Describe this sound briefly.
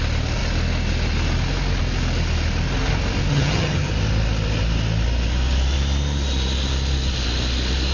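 Turbocharged Isuzu 4JJ four-cylinder diesel of a longtail racing boat running hard on a full-power pull, with a high whine that climbs steadily in pitch, over the rush of water.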